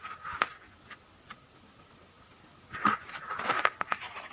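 Banknotes being gathered up by hand: short bursts of paper rustling and scraping, at the start and again from about three seconds in, with a quiet stretch between.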